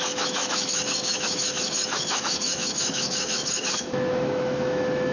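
Hand wire brush scrubbing the blackened weld bead on a freshly MIG-welded 3 mm stainless steel plate, in rapid back-and-forth scraping strokes that clean off the discolouration. The brushing stops about three and a half seconds in.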